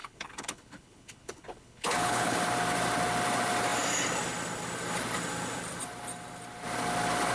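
Light clicks and rattles of a bit being fitted in a drill chuck, then a drill press motor switches on about two seconds in and runs steadily while a small twist drill bores into an aluminum plate, with a steady whine that comes and goes.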